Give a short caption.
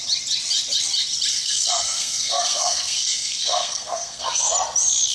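Swiftlet lure sound of swiftlet calls: continuous rapid high-pitched twittering trills.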